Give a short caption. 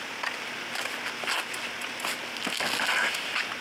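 A plastic storage tub being handled and loaded into an SUV's cargo area: a run of sharp clicks and knocks with footsteps.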